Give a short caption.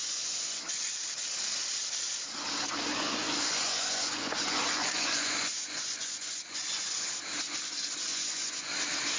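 A dust extractor draws air through its hose with a steady hiss, while a Record Power wood lathe spins a turned bowl with a steady hum beneath.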